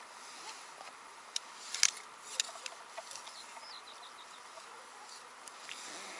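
Sharp clicks and taps from handling float-fishing tackle (rod and line winder), the loudest about one and a half seconds in. About three and a half seconds in, a bird gives a short descending series of high notes.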